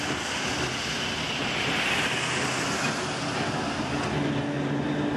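Perley Thomas streetcar running along its track, heard from aboard: a steady rumble of wheels on rail with a low hum underneath.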